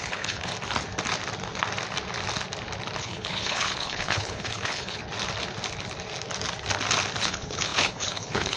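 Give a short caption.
Plastic shipping bag crinkling and crackling as it is handled and opened by hand.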